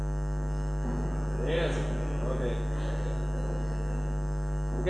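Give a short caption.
Steady electrical mains hum with a ladder of even overtones running under everything.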